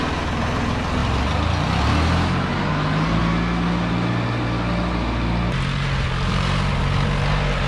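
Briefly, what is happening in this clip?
A motor vehicle's engine running steadily.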